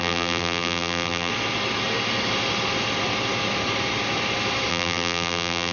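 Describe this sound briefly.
Steady whine and rush of a parked jet airliner's turbine, several constant tones over a hiss that does not change, typical of the auxiliary power unit running at the stand.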